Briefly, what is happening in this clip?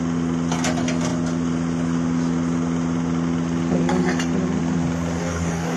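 Steady low mechanical hum, like an appliance motor running.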